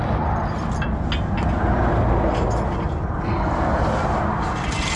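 Motorway traffic going past: a steady low rumble with rushing swells as vehicles pass.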